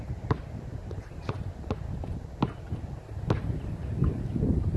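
Basketball bouncing on an outdoor hard court: a series of sharp, irregular smacks about half a second to a second and a half apart, mixed with the player's footsteps.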